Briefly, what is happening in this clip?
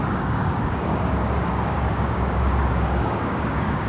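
Outdoor ambience.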